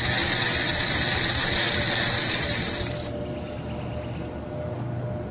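Wingscapes AutoFeeder's timed seed thrower running for about three seconds, a hissing rattle of seed being thrown out into the feeder's tray, then it cuts off suddenly.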